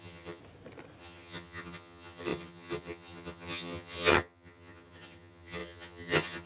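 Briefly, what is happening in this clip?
Figure packaging being unwrapped by hand: scattered light clicks and handling noises.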